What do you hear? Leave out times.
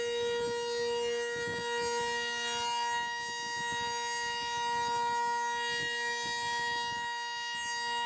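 Sentry 15V2T dual-tone rotating outdoor warning siren sounding a steady tone at full speed, its chord holding one constant pitch while the loudness swells and dips slightly. Gusts of wind buffet the microphone underneath.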